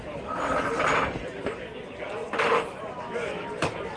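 Indistinct background voices with two sharp clicks, one about halfway through and one near the end.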